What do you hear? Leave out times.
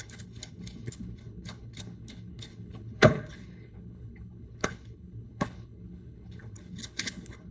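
Small plastic bead-filled container being shaken hard over a sink to drain its last water: runs of quick rattling clicks from the beads inside.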